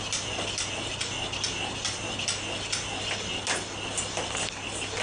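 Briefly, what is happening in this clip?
Battery-operated rolling ball toy, its small motor turning a weight inside the ball, ticking as it rolls across a tile floor.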